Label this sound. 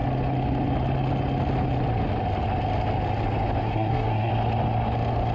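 truck engine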